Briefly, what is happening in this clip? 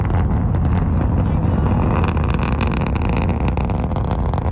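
Falcon 9 rocket's nine Merlin engines during ascent: a loud, steady low rumble with irregular crackling.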